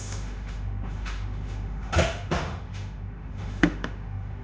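Kitchen cupboard and dishes being handled while a bowl of flour is fetched: a few scattered knocks and clunks, the sharpest just under four seconds in, over a steady low hum.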